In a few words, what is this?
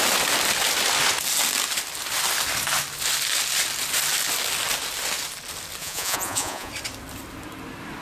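packing material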